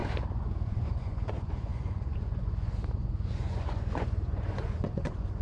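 Footsteps and a Brompton folding bicycle being wheeled down a sandy concrete ramp: scattered clicks and scuffs, with a sharper click about four and a half seconds in, over a steady low rumble.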